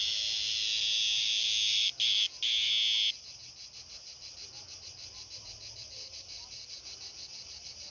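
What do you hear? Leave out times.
Cicada buzzing while held in the fingers.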